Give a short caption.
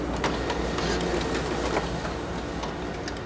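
Steady background noise, a low hum with hiss and scattered small clicks, like machinery running in a room.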